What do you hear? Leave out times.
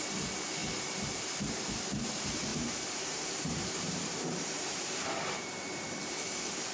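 Carpet-cleaning extraction machine's vacuum running steadily as the floor wand is drawn across carpet.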